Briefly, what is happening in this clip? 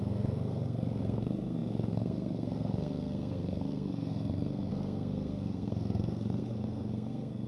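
Petrol lawn mower pull-started.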